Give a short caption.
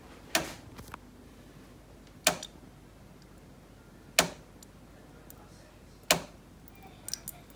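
Bosch Tassimo pod machine running a milk capsule.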